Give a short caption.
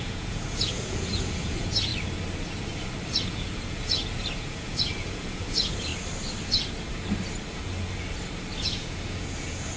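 Small birds chirping: many short, high chirps scattered throughout, some in quick runs, over a faint low steady hum.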